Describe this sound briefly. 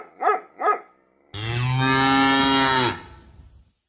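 A high trilling call.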